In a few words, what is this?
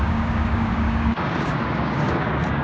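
engine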